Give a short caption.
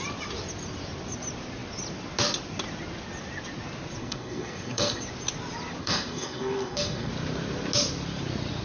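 Hammer blows on a steel knife blade, made from a car leaf spring, through a chisel and top tool set on a small anvil.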